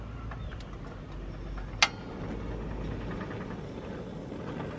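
One sharp metallic click about two seconds in as the gooseneck kettle is handled on the wire grate of a portable butane camping stove, with faint small ticks over a steady low rumble.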